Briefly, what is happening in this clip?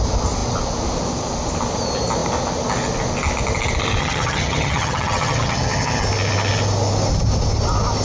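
Outdoor ambience.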